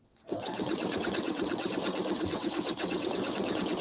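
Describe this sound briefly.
Pfaff sewing machine stitching fast during free-motion quilting, the needle going up and down in a rapid rattle.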